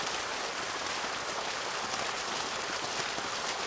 Parc Muncipal, Esch-sur-Alzette, Luxemburg - waterfall fountain
artificial waterfall fountain closeup
(Sony PCM D50)
Canton Esch-sur-Alzette, Lëtzebuerg, 10 May 2022, ~09:00